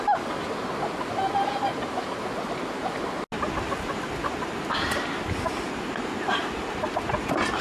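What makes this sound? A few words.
chicken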